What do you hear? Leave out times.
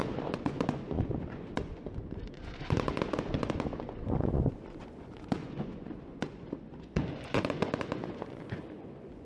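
Fireworks display.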